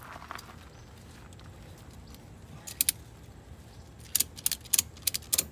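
A ratchet strap's ratchet buckle being worked to tension the strap: a couple of sharp metallic clicks about two and a half seconds in, then a quick, uneven run of clicks through the last second and a half.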